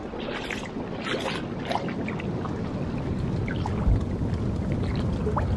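Water lapping and splashing at the surface of an outdoor geothermal pool close to the microphone, with drops pattering on the water. A low bump about three and a half seconds in.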